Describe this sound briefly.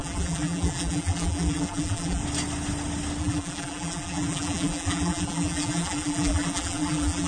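ICM combine harvester's diesel engine and threshing machinery running steadily while it cuts wheat, slowly growing louder as it drives close past.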